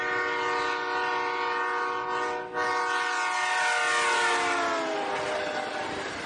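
A train horn sounding a steady chord, with a short break about two seconds in, then dropping in pitch about four seconds in as the train passes: the Doppler effect. The horn then fades into the noise of the passing train.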